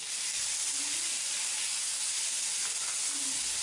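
Chopped onion frying in hot oil in a steel kadhai, a steady sizzle that swells about a third of a second in and then holds.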